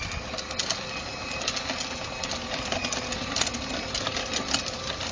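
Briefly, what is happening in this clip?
Electric gear motor of a battery-powered toy ride-on quad whirring as it drives along a concrete sidewalk, with its plastic wheels clicking and rattling over the surface.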